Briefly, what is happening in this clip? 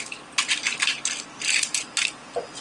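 Small wire offcuts rattling and clicking inside a clear plastic box as it is handled and picked through.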